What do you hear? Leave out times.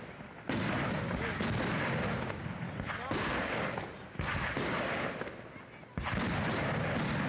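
Aerial fireworks shells bursting one after another, loud and nearly continuous.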